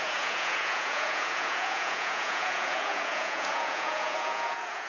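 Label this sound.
applause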